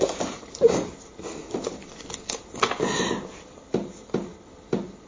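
Sheets of paper rustling and crinkling as they are handled and lifted, in scattered short soft rustles and taps.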